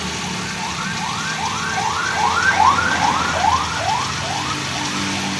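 A car alarm sounding a quick run of about ten rising whoops, swelling then fading, over the steady low hum of an idling car engine.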